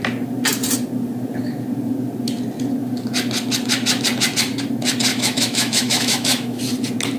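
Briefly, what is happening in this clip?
Sandpaper rubbing on baked polymer clay: spells of rapid, scratchy strokes.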